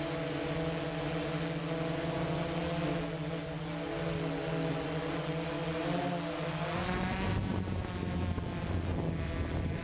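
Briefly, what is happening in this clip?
DJI Phantom FC40 quadcopter's motors and propellers whirring, heard from the camera on the drone itself: a hum of several steady tones over a constant thin high whine.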